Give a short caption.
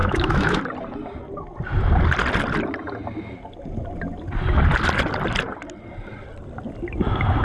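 Scuba diver breathing through a regulator underwater.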